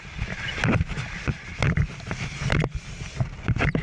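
Irregular knocks and thuds, about eight in four seconds, over a steady low rumble: a firefighter's gloved hand, hose line and turnout gear bumping and rubbing close to a helmet camera.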